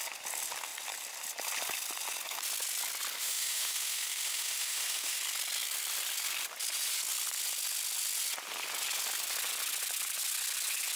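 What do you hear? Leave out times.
Hand-sanding a car body's curved fender with a sandpaper block.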